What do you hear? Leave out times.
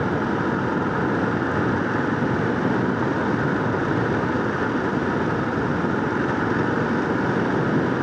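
Kawasaki KLR650 single-cylinder motorcycle engine running steadily under way, mixed with wind noise.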